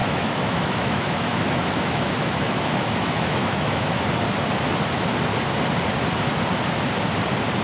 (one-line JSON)
{"title": "Castle Park, High Street, Colchester, Colchester, Essex, UK - Colchester Weir", "date": "2014-01-15", "description": "Weir Recording in Colchester, slightly windy on a friday about 3 o clock.", "latitude": "51.89", "longitude": "0.90", "altitude": "9", "timezone": "Europe/London"}